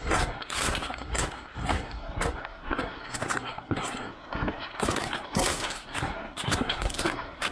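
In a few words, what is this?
footsteps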